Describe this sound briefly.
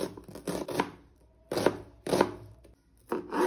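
Kitchen knife chopping vegetables (garlic, red onion, green chilli) on a plastic cutting board.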